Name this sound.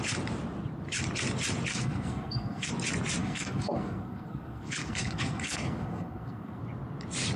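fishing reel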